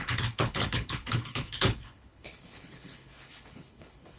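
Typing on a computer keyboard: a quick run of key clicks for about two and a half seconds, then a brief faint scratching of fingers in hair.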